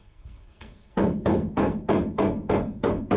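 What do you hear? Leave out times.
Steel roof rib of a van being set back in place under the sheet-steel roof: scattered knocks and bumps as it is lined up.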